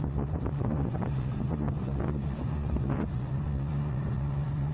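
Tracked rice combine harvester's engine running steadily under load as it cuts and threshes paddy, a constant low hum, with wind buffeting the microphone.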